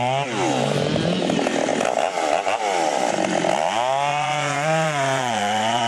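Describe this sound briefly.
Poulan Pro 655 boost-port two-stroke chainsaw cutting through a large log at full throttle, its engine pitch wavering constantly under the load.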